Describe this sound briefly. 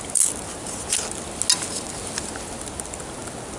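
Knife splitting thin wooden sticks.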